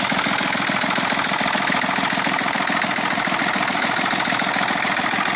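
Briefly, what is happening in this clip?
Massey Ferguson 35 Industrial tractor engine running steadily at idle, turning over again after being seized from standing.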